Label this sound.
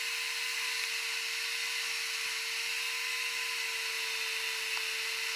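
power tool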